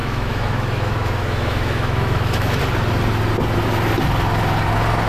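An engine running steadily with a low, even hum. Two light knocks come about three and a half and four and a half seconds in.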